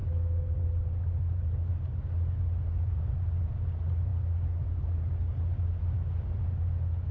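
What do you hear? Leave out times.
Pontoon boat cruising.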